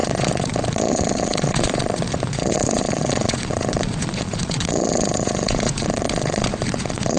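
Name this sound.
cat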